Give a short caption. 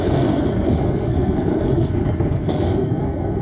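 Wind buffeting the camera's microphone: a steady low rumble, over choppy sea water.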